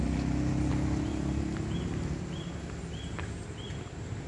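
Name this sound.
vehicle engine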